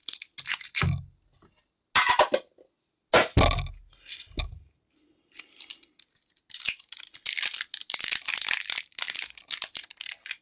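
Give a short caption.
Foil wrapper of a Pokémon booster pack crinkling as it is handled.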